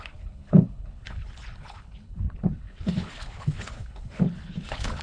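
Water slapping and knocking against the hull of a small outrigger boat at sea: irregular low thumps, the strongest about half a second in, with splashing hiss and wind on the microphone.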